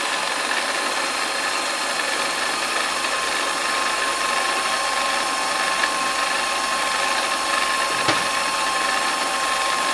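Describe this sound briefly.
Milling machine spindle running at a steady pitch, settling at full speed just as the sound begins, while an end mill cuts a slowly turning Delrin rod.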